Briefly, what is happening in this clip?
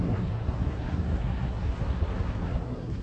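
Wind buffeting the action camera's microphone while skiing downhill at about 15–18 mph, mixed with skis hissing over groomed snow.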